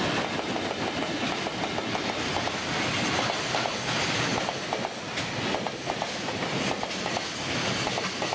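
A JR Freight container train's flatcars rolling past close by, the wheels clattering over the rail joints in repeated clicks over a steady rumble.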